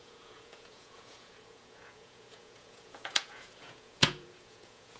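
A deck of game cards handled and knocked on a wooden table: a few quick card clicks a little past three seconds in, then one sharp tap about four seconds in as the stack is squared on the tabletop.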